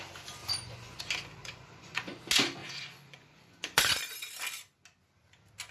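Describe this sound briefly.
Steel tools and metal transmission parts clinking, knocking and scraping against each other as a Toyota Soluna automatic transmission is dismantled: screwdrivers prying at clutch packs and snap rings inside the case. The sharp, irregular clinks come throughout, over a steady low hum.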